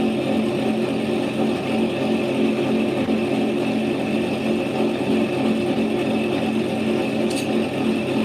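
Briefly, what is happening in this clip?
Bench drill press running at high speed with an abrasive attachment in the chuck, a steel gun part pressed against it in spells: a steady motor hum under a hissing, rasping grind that comes and goes as the metal touches the wheel. The abrasive is stripping rust and deep scratches from the steel.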